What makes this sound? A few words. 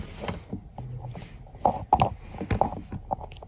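knocks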